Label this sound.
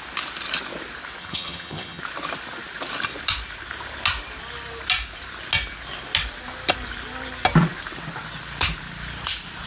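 hoe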